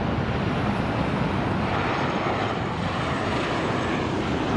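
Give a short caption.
Jet airliners (Boeing 737s) passing low on final approach.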